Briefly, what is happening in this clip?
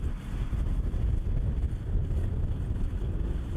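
Kubota DC108X combine harvester's diesel engine running steadily, a continuous low rumble.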